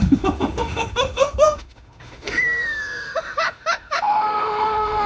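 A person laughing in quick rhythmic bursts for about two seconds. Later a long, steady held tone with a few overtones begins about four seconds in.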